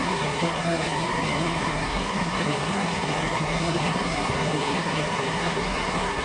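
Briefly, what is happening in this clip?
Gas blowtorch flame burning steadily, a constant rushing noise with a steady low hum underneath.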